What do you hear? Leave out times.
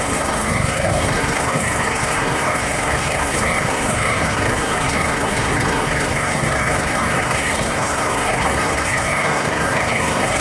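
A motor running steadily, with a rattle over it.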